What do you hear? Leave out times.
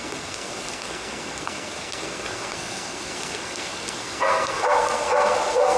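Moose-hunting dog giving bay barks (ståndskall) at a moose cow and calf it is holding at bay.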